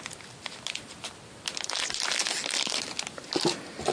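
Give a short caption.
Foil blind-bag packets crinkling and crackling as they are handled and pulled at to tear them open.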